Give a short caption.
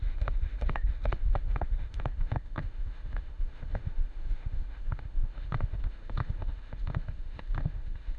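A dog's footsteps on a concrete sidewalk.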